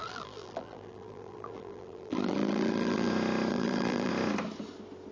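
Hand-held electric starter spinning an Irvine 36 two-stroke glow engine on an RC plane, running steadily for about two seconds from about one and a half seconds in, then stopping. The engine does not catch; the owner suspects it needs a new glow plug.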